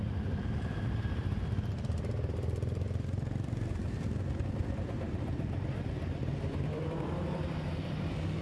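A procession of motorcycles and quad bikes riding slowly past close by, their engines running with revs that rise and fall as each one pulls away.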